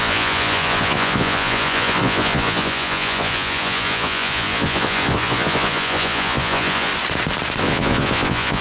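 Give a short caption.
Steady rain falling, with many close drops tapping sharply throughout.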